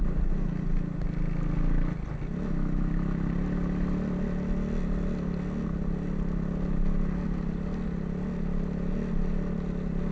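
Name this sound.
snowbike engine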